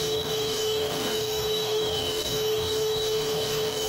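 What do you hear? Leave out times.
Vacuum cleaner running steadily on carpet, an even whine-like tone over airflow hiss, with a few light knocks.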